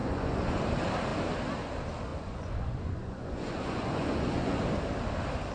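Sea waves washing onto the beach, rising and falling twice, with wind buffeting the microphone.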